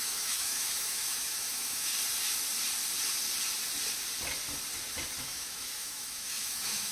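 Grated dry coconut stuffing with nuts, sugar, mawa and cream sizzling in a nonstick pan as it is stirred with a silicone spatula: a steady hiss, with a few soft scrapes and knocks of the spatula about four and a half to five and a half seconds in.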